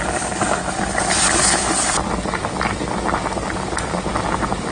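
Pot of jackfruit and red chickpea curry boiling in a steel pot, bubbling steadily with many small pops as it comes to the boil.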